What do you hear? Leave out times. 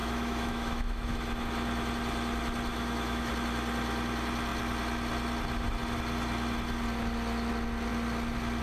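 Truck engine idling steadily with a constant hum, powering the hydraulics of an Altec AA755L aerial bucket boom as it swings and lowers.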